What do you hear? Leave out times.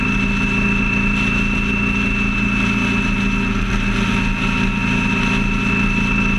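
Steady engine drone and road noise of a vehicle cruising at an even freeway speed, with a thin steady high whine over it.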